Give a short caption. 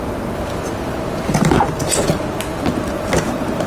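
Large cardboard scooter box being handled and turned over: scattered taps, knocks and scrapes of hands on the cardboard.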